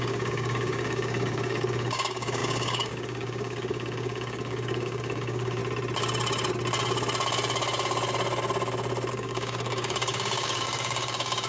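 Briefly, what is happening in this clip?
A 1950s Delta Rockwell Homecraft scroll saw starts suddenly and runs steadily, its reciprocating blade cutting through an aluminium plate.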